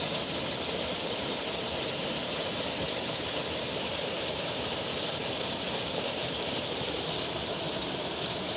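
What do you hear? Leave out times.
Small waterfall cascading over rocks into a pool: a steady rush of white water heard up close.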